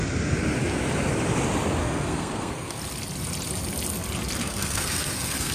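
Sea waves washing onto a beach: a steady rush of surf that swells over the first couple of seconds, then thins out.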